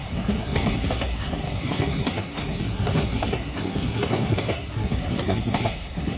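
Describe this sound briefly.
A JR freight train passing close by.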